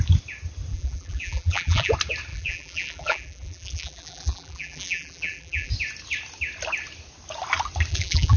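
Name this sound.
water splashing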